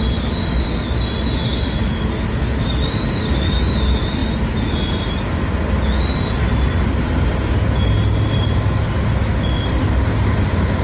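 Loaded coal hopper wagons rolling past, their wheels squealing in a wavering high pitch, over a steady low rumble. From about two-thirds of the way in, the low engine hum of approaching diesel locomotives grows louder, with a few wheel clicks near the end.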